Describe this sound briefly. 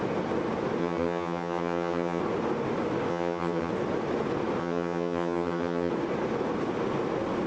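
Nagoya Subway N3000 series train running at steady speed, heard from inside the car: even, unbroken wheel-on-rail and running noise with no rise or fall in pitch.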